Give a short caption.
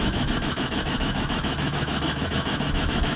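P-SB7 spirit box sweeping through radio stations: a continuous, rapidly chopped radio static that runs steadily, with no clear words coming through.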